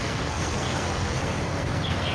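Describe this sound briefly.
Steady low drone of a ferry's engines under wind and water noise.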